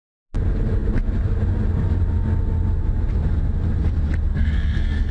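About half a second of dead silence, then a loud steady low rumble of a vehicle on the move, engine and road noise, with a few faint clicks and a faint high tone coming in near the end.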